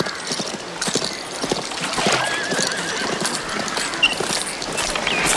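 Horses' hooves clip-clopping in an irregular patter of knocks, with a few brief wavering whistled calls over them.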